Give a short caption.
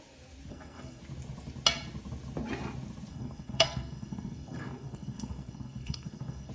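Steel ladle and steel plate clinking against a steel kadai as boiled eggs in curry gravy are ladled out: three sharp metallic clinks with a few lighter taps between, over a faint steady hiss.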